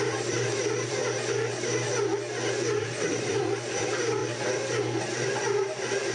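Bowl-lift stand mixer running steadily, its dough hook kneading a ball of pizza dough that has come together: a constant motor whir with a low hum.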